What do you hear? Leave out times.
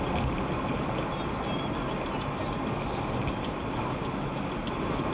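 Steady road and tyre noise with engine drone, heard from inside a car cabin at highway speed, growing slightly louder over the stretch.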